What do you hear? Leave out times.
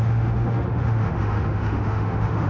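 Car driving on a road: a steady low engine hum under tyre road noise.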